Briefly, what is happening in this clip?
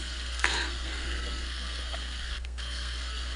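Heavy rain heard faintly through a phone video played back on a computer: a steady, thin hiss with little low end, over a low electrical hum.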